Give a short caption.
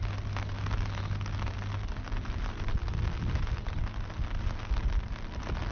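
Heavy rain pattering, with gusty wind buffeting the microphone as a low rumble.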